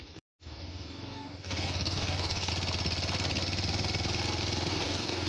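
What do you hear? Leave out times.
A vehicle engine running with a fast pulsing beat while travelling over a rough, rocky dirt road.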